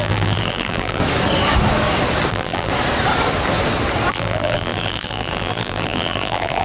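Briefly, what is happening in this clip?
Forest ambience.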